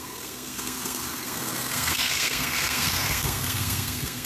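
Small electric model train locomotive with tender running round sectional track on a hard floor: a faint whirring, rattling run that grows louder a couple of seconds in as it passes close, then eases off.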